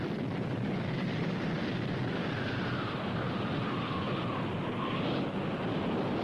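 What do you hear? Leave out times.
Steady roar of a large tornado at close range, with wind rushing over the microphone.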